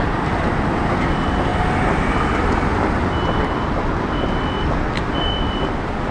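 Vehicle reversing alarm beeping, a short high single tone repeating about once a second, starting about a second in, over steady street noise.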